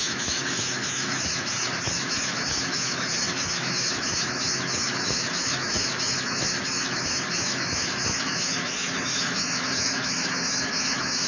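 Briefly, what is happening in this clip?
Homemade single-cylinder engine, converted from an old well water pump and fed by a shop air hose, running steadily. It gives an even, rapid chuff of exhaust hiss with every stroke.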